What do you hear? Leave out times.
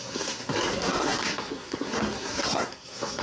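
Stiff, waterproof-coated nylon of a large roll-top bag rustling and crackling as it is handled, with scattered clicks and knocks.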